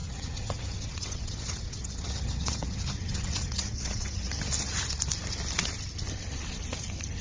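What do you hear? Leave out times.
Irregular dry rustling and crackling throughout, with many scattered sharp clicks.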